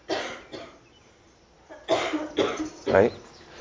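A person coughing and clearing the throat in a few short, quiet bursts with pauses between.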